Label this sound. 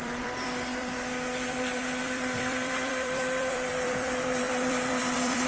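RC boat motor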